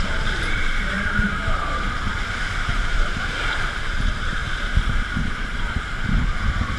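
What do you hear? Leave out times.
Water rushing as a rider slides on his back around a water-slide bowl: a steady wash of water noise with scattered low thumps.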